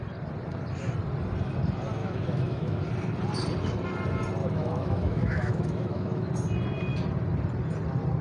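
Steady low rumble of a vehicle engine under indistinct voices, with a short pitched sound about halfway through.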